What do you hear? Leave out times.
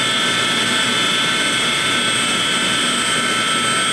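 Walter Helitronic CNC tool and cutter grinder running a warm-up program: a steady mechanical whine made of several high tones over a hum, from the spindle turning at speed while the axes move.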